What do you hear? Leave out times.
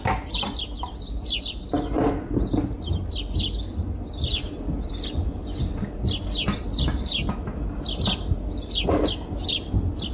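A small bird chirping over and over in short, high calls, with a few sharp clicks and knocks of plastic food-processor parts and dishes being handled.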